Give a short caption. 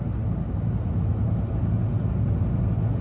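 Semi-truck engine and road noise heard from inside the cab while driving at highway speed.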